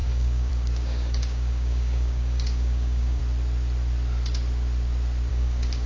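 Computer mouse clicking a handful of times at irregular intervals, over a steady low electrical hum.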